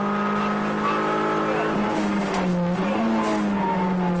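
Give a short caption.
Rally car engine held at high revs under hard acceleration, heard from inside the cabin. Its pitch dips briefly and climbs again a few times as the car is driven flat out along the stage.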